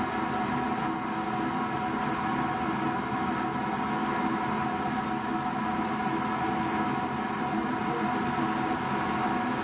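Laser cutter running with its fume extraction system on: a steady mechanical hum with several constant tones that doesn't change.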